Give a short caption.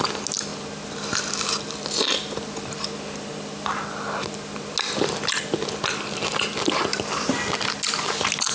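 A person eating fresh fruit close to the microphone: wet bites and chewing, with many short, sharp smacking clicks.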